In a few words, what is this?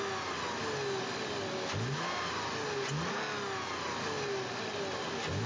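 car engine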